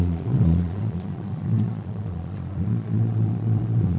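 A vehicle's engine and tyre noise heard from inside the cabin while driving over snow: a low rumble that swells and eases.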